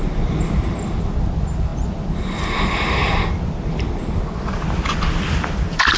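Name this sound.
breathing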